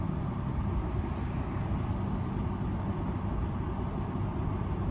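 Steady road noise inside a moving car's cabin: tyres on pavement and engine hum, strongest at the low end.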